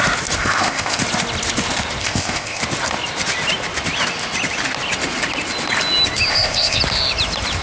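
Hoofbeats of a dapple-grey horse cantering on soft arena sand footing, a steady run of dull thuds.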